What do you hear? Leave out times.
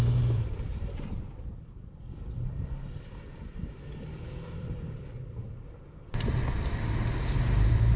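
Toyota FJ Cruiser's 4.0-litre V6 engine running under load as the 4x4 crawls up a steep rocky dirt hill. It is heard first from a distance, fading.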